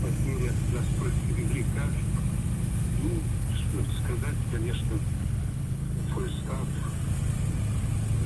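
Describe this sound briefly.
Big touring motorcycle's engine running at low parade speed, a steady low drone.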